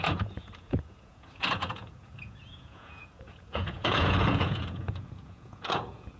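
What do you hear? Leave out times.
Security screen door and front door being unlatched and opened: a series of sharp handle and latch clicks and clunks.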